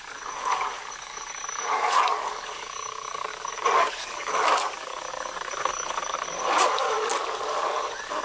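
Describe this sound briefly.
Traxxas Stampede 4x4 RC truck's electric motor and geartrain whining, rising and falling as the throttle is worked, while its tires splash and clatter through a rocky creek.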